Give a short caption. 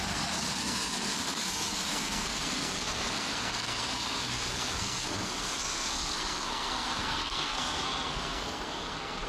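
Cars passing on a rain-wet road, mostly the hiss of tyres on the water.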